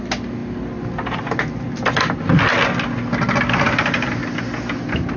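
Wooden pocket door sliding on its track, with scattered clicks and a grainy run of rapid small rattles in the middle, over a steady low hum.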